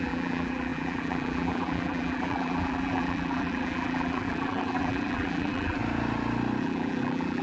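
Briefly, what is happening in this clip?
Arctic Cat ATV engine running steadily as the quad rides slowly through mud.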